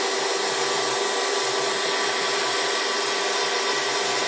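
Warner & Swasey No. 3 ram-type turret lathe running, its geared headstock and spindle giving a steady whir with a constant hum tone.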